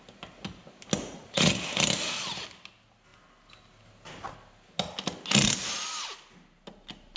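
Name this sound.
impact wrench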